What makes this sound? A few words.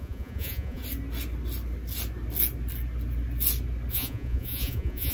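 razor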